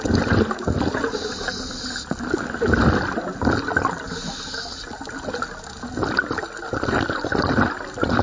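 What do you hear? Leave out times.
Muffled underwater water noise picked up by a camera submerged on a reef, full of irregular crackles and soft knocks.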